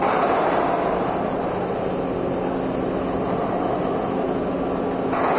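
Machinery of an NPK fertilizer production line running: a loud, steady mechanical din with a low hum beneath it. The noise turns brighter and louder about half a second in and again near the end.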